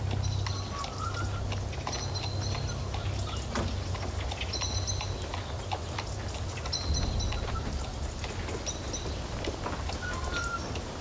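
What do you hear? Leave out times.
Outdoor village ambience.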